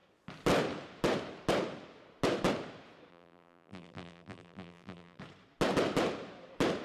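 Consumer firework cake firing a rapid series of shots that burst in the air, each a sharp bang trailing off. Loud bangs come in a cluster from about half a second in, then quieter pops, then another loud cluster near the end.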